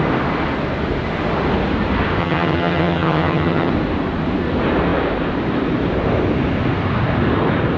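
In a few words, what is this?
jet airliner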